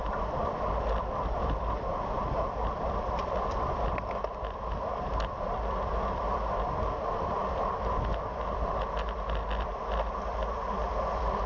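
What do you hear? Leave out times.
Wind and road noise rushing over a road bike's camera microphone while riding at speed in a pack of cyclists.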